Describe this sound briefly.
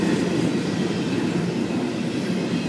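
Double-stack container freight cars rolling past: a steady rumble of steel wheels on rail.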